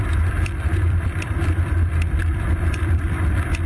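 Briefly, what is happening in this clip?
Steady, loud wind rush and low road rumble picked up by a GoPro Hero 2 mounted on a bicycle's seat post while riding, unchanging throughout.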